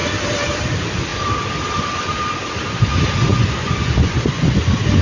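Wind buffeting the microphone over surf breaking on the rocks, with a distant train's horn sounding: a short blast near the start, a steady held tone for about two seconds, and another short blast near the end.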